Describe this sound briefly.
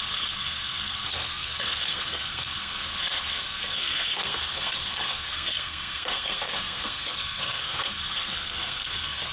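Aluminium foil crinkling and rustling in irregular bursts as a foil-wrapped rack of ribs is pulled open by hand, with a few light clicks of metal tongs.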